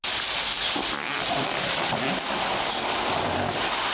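Baby elephants splashing and sloshing water in an inflatable paddling pool as they roll and climb over each other, a steady hiss of moving water.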